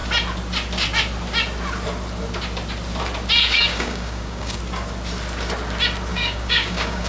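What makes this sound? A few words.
Java sparrow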